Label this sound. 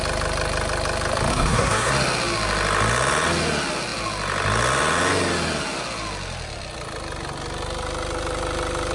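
diesel engine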